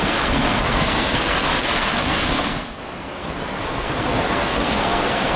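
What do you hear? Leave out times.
Steady rush of Latourell Falls' falling water, with wind on the microphone.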